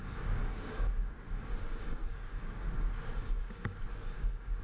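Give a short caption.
Enduro dirt bike engine running over rough off-road terrain, heard from a first-person GoPro, with a heavy steady low rumble of wind and bumps on the microphone and a few sharp knocks.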